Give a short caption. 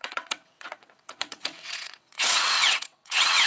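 Milwaukee cordless power wrench running in three short bursts to take the wheel's lug bolts out, its motor whine rising and falling within each burst. Between the bursts come sharp clicks and clinks of bolts and tool handling.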